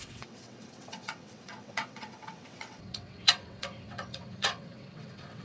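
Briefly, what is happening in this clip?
Irregular light clicks and taps of tools and metal bicycle parts being handled, with a few sharper knocks. The background hiss changes suddenly several times where short clips are joined.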